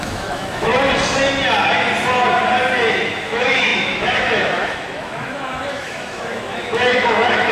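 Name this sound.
crowd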